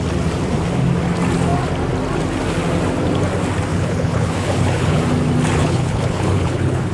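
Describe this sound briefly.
Motorboat engine droning steadily at open throttle, heard across open water, from an unmanned runaway ski boat circling on the lake. Wind buffets the microphone throughout.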